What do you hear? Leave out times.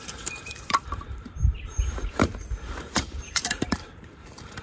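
Batoning: a wooden baton striking the spine of a Fallkniven S1 knife driven into wood. Irregular sharp knocks.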